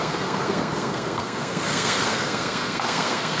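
Ice hockey rink during play: skate blades scraping and hissing on the ice over a steady wash of arena noise, with a brighter hiss about halfway through.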